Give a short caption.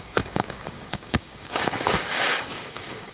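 St Bernard breathing heavily in its sleep: two long, noisy snoring breaths.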